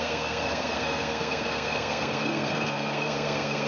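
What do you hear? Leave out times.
Triumph Tiger 800XC's three-cylinder engine running at steady cruising revs while the bike is ridden, with a steady high whine over the engine note. The note changes abruptly a few times.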